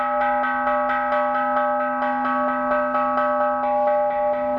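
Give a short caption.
Hanging bronze temple bell (kansho) ringing on after being struck with a wooden mallet: a low hum under several higher tones that waver as they sound. A fast run of light taps from the mallet keeps it sounding through most of it.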